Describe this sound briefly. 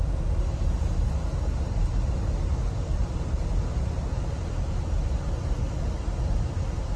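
Steady low rumble of road noise inside a moving car's cabin, with a few faint clicks.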